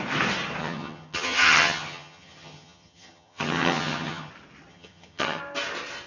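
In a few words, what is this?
hammer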